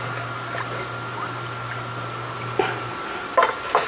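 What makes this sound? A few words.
spatula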